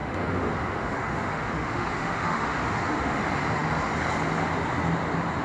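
Steady rumbling noise with a low hum from a motor vehicle running, growing a little louder about half a second in.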